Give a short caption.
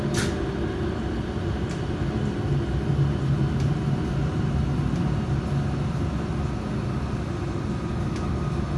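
Hokuriku Shinkansen train running into a station, heard from inside the car: a steady low rumble.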